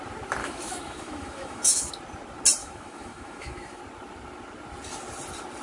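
Handling noise from work on an electric motor: a few sharp clicks and knocks, the two loudest about a second apart, as tools and plastic parts are put down and picked up on a concrete floor, over a steady mechanical background hum.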